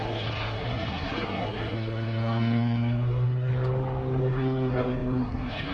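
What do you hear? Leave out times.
Single-engine propeller aerobatic monoplane, the MXS-RH, running at high power through its manoeuvres. The engine-and-propeller pitch slides down and back up several times as the plane dives, climbs and passes overhead.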